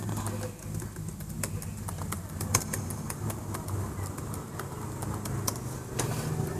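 Computer keyboard being typed on: a quick, irregular scatter of key clicks over a steady low hum.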